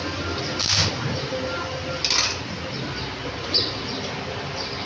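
Stick (arc) welder making short tack welds on a steel bar frame: a few brief crackling bursts of the arc about a second apart, fading toward the end, over a low steady hum.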